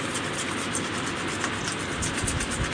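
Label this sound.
toothbrush scrubbing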